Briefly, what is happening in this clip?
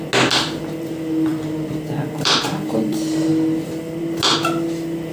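Kitchen knife chopping raw pumpkin into cubes on a wooden cutting board.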